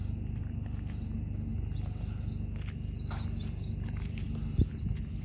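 Insects chirping in an even, repeating rhythm of about three high chirps a second, over a low steady rumble, with one sharp thump about four and a half seconds in.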